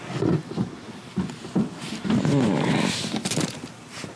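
Close handling noises: a sharp knock about half a second in, then a stretch of rubbing and rustling, as the camera is shifted beside the loaded Lego grenade.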